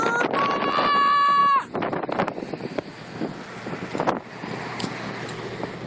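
A man's voice holds a high, drawn-out note for nearly two seconds, then cuts off. After that, wind rumbles on the microphone.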